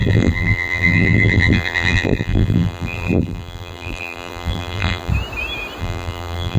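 A chorus of short, high, rising chirps repeating several times a second, with a trill of about two and a half seconds near the start. Under it, an uneven low rumble on the camera phone's microphone comes and goes, quietest in the middle.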